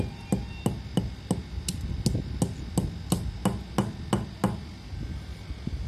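A metal pestle pounding dry lumps of multani mitti (Fuller's earth clay), crushing them with sharp, crunching strikes about three a second; the strikes stop about four seconds in.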